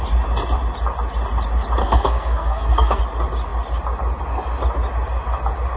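Wind buffeting the microphone in an open field, a pulsing low rumble, with faint insects chirping now and then.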